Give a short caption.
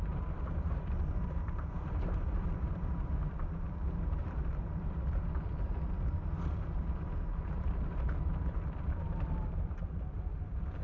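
Car driving, a steady low engine and road rumble heard from inside the cabin through a dashcam microphone.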